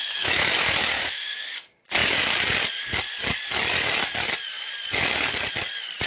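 Cordless impact driver spinning a step drill bit through the stamped-steel flange of a pillow block bearing to enlarge its bolt hole: a rattling grind with a steady high whine. It stops briefly about one and a half seconds in, then runs again with several short pauses and cuts off near the end.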